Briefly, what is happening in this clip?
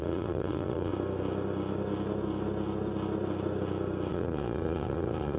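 ATV engine running at steady revs.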